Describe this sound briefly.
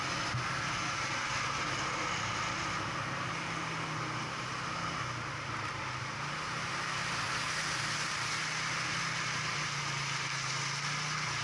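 A small engine running steadily under way.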